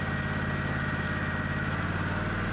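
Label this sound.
mower engine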